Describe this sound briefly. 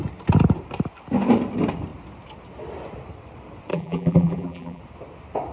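Irregular knocks and thuds of work being handled in a ceramic casting workshop, over a steady low hum.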